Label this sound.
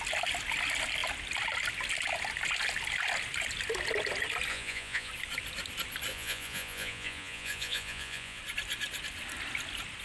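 water trickle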